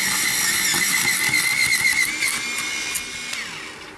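United Office battery-powered electric pencil sharpener running, its small motor whining steadily while the carbon-steel cutter shaves a pencil with rapid crackling clicks. The motor winds down in pitch about three and a half seconds in.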